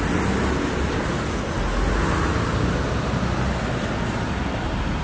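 Steady rumble and hiss of a sawmill yard as a Kalmar battery-electric forklift moves a load of sawn timber, with no engine note. It gets a little louder about one and a half seconds in.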